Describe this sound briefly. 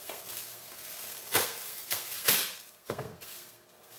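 A plastic bag being handled and rustled.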